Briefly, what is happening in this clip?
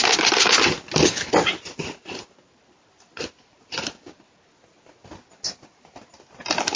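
Plastic shrink wrap crinkling and tearing as it is pulled off a Blu-ray case. It comes in bursts.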